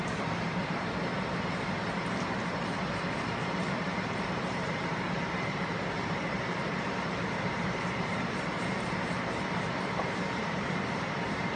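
Steady low mechanical drone and hiss of a running appliance such as an air conditioner, with faint scratchy ticks from a knife sawing slits through raw pork skin in two stretches.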